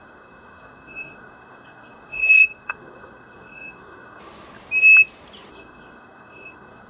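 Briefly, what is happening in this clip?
Codorniz (quail) calls traded between a horn bird-call whistle and the bird itself.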